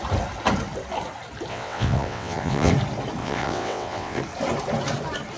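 Water rushing into a canal lock chamber through the wicket doors of the upstream gate as the lock fills, a steady churning wash with a few scattered knocks.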